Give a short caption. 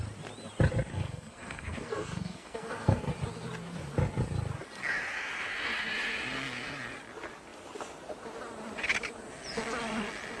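Lions growling low and repeatedly as they feed on a hippopotamus carcass.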